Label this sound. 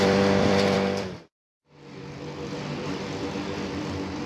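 lawn mower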